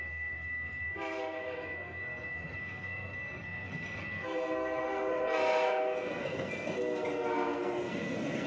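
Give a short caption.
A Metra commuter train approaching a grade crossing sounds its horn in several blasts, the later ones louder and running together.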